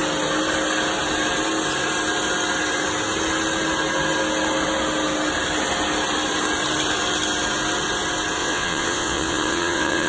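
iRobot Roomba 614 robot vacuum running on a hardwood floor: a steady whir from its vacuum motor and brushes, with a few faint steady tones and no change in level.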